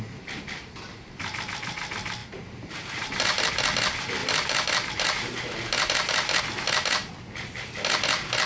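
Many press camera shutters firing in rapid bursts, in waves that build up as the signed documents are held up, heaviest from about three to six and a half seconds in.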